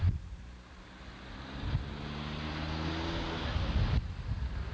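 Cars of a motorcade driving past on a wet road: engine hum and tyre hiss that build over the last few seconds, with wind buffeting the microphone.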